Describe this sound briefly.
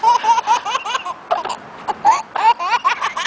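Baby laughing in repeated short, high-pitched bursts.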